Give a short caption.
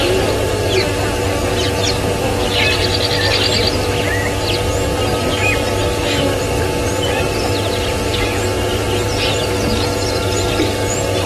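Bush ambience of scattered bird chirps and calls over a steady hum.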